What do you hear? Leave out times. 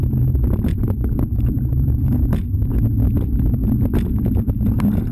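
Mountain bike rolling fast down a rooty dirt forest trail, heard from a GoPro riding along. A loud low rumble and buffeting is broken by many sharp clicks and rattles as the bike jolts over roots and rocks, with a faint thin high whine on top.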